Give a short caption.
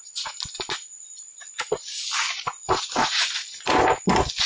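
Pages of a printed question booklet being flipped and handled: a string of short paper rustles and taps.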